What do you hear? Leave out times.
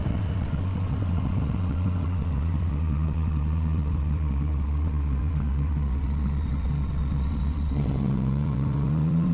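A vehicle engine running steadily under way.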